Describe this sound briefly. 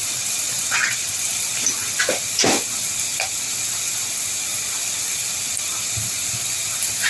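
Hot oil with garlic, onion and spices frying in a pan: a faint, steady sizzle.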